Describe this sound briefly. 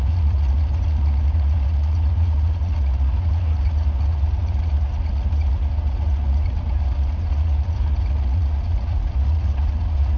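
Single-engine light plane's piston engine and propeller running at low taxi power, a steady low drone heard from inside the cabin.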